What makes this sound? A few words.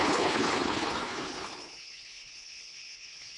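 rain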